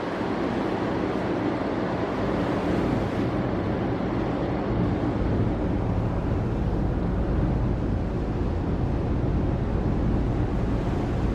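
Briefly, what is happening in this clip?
Wind buffeting the microphone on the open deck of a moving cargo ship, over the wash of the sea and a low, steady hum from the ship's engine.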